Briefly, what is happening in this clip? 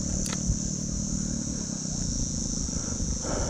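Wind buffeting the microphone with a low rumble, under a steady high-pitched insect drone, with a few faint clicks.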